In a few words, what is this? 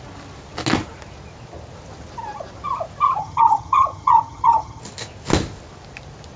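poultry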